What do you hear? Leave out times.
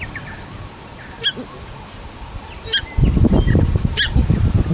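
Paradise shelducks calling.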